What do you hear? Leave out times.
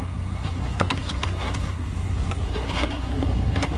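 Scrap being rummaged by hand in a plastic trash can: wooden slats, cords and wire clattering and rustling in many short knocks.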